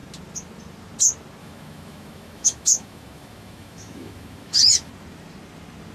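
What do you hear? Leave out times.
Caged male sunbird (sogok ontong) calling.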